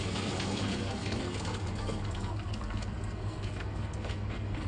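Water running from a kitchen tap, a steady rushing with small splashes, over a constant low hum.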